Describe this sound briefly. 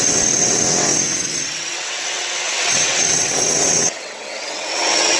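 A power tool running against a concrete block wall, in long loud runs with short breaks.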